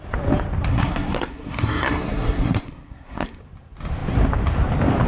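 Fireworks display: aerial shells bursting with sharp bangs, the loudest about a second and a half, nearly three, and three and a half seconds in, over a constant low rumble that grows denser near the end.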